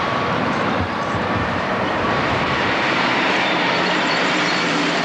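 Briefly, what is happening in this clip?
Street traffic: a motor vehicle running, a steady loud noise.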